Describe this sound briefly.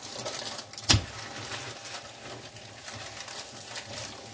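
Kitchen scissors snipping the small fins off a fresh mackerel, with faint clicking and rustling as the fish is handled in rubber gloves.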